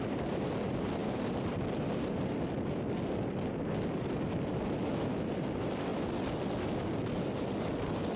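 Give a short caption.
Steady wind buffeting the microphone: a loud, even rushing noise with no breaks.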